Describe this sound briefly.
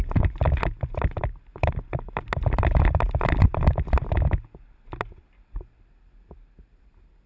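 Mountain bike clattering and rattling as it rides down a flight of trail steps, each step a jolt through the bike and its mounted camera.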